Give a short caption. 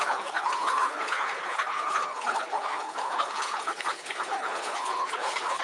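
Many caged white laying hens clucking together in a steady, dense chorus of short calls, with scattered small clicks throughout.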